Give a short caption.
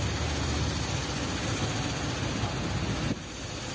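Diesel engine of a wheel loader running as the machine drives, under a loud, even rushing noise.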